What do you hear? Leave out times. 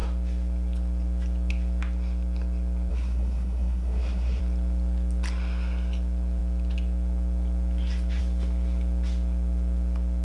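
Loud steady electrical mains hum with several higher steady tones stacked above it, under faint scattered clicks and soft crunches of gingerbread being chewed.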